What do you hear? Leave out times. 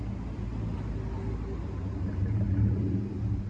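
BMW E82 120i coupe with a sport exhaust, its four-cylinder petrol engine running and revved in several rising and falling surges as the car drives slowly through a concrete multi-storey car park.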